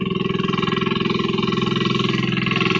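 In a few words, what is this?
hand tractor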